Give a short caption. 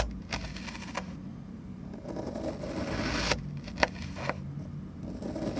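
A plastic knife slicing again and again through a block of kinetic sand.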